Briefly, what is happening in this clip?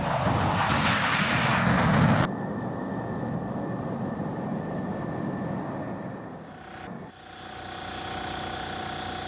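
Fighter jet engines across several cuts.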